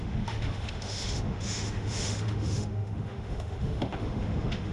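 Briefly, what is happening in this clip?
Outboard engine idling with a steady low hum, under wind buffeting the microphone.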